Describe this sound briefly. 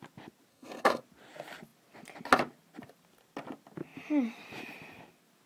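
Hard plastic Littlest Pet Shop toy figures and playset pieces being handled and set down on a tabletop: a string of irregular clicks and knocks, two of them louder.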